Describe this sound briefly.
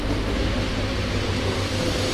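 A steady low hum and rumble.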